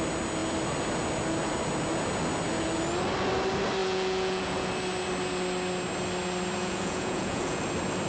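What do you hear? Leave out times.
Electric motor and propeller of an E-flite Sukhoi RC aerobatic plane in flight.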